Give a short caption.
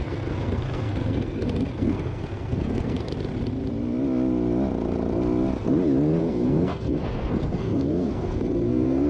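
Beta Xtrainer two-stroke dirt bike engine revving up and down again and again as it is ridden, the pitch rising and dropping with throttle and gear changes.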